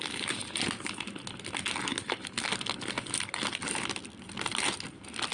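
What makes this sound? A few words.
plastic wrapper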